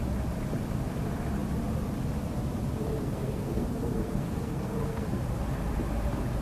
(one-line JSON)
{"title": "lemmer, vuurtorenweg: marina - the city, the country & me: marina", "date": "2011-06-21 11:09:00", "description": "lapping waves, wind blows through sailboat masts and riggings\nthe city, the country & me: june 21, 2011", "latitude": "52.84", "longitude": "5.71", "altitude": "1", "timezone": "Europe/Amsterdam"}